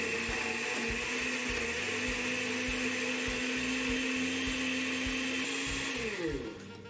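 Electric countertop blender running steadily, puréeing chiles and garlic into a red liquid sauce. A little over five and a half seconds in it is switched off and the motor's pitch falls as it winds down.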